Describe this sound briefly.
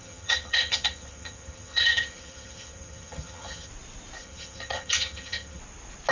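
Metal compressor parts clinking and knocking together as they are handled and turned over on a workbench: a few scattered clinks.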